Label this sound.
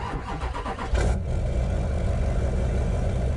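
diesel engine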